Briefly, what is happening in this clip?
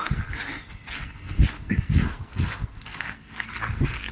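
Footsteps on grass and soft ground with clothing rustle and handling noise on a phone microphone.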